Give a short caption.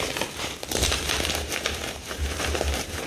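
Reformed gym chalk being squeezed and crumbled by hand in a bowl of chalk powder: irregular crunching and crackling, with a few sharper, louder cracks.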